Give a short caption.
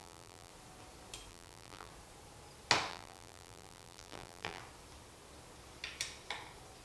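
Scattered light clicks and taps of hands working the wheel-brake clamp on a shower chair's aluminium frame.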